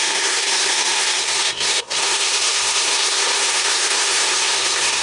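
Electric sewing machine running steadily as it stitches a seam through layered fabric, with two brief pauses about one and a half seconds in; it stops near the end.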